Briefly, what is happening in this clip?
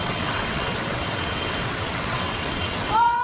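Steady loud rushing of a muddy flood torrent released by a dam collapse, with onlookers giving about five short shouts spread through it.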